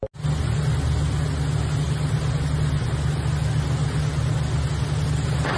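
Steady low rumble of moving water, with a short louder rush of spray near the end as a water jet shoots up.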